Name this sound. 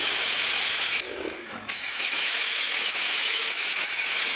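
lathe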